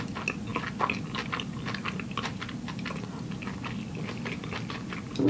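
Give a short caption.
Close-miked chewing of a sushi roll, with soft wet mouth clicks throughout.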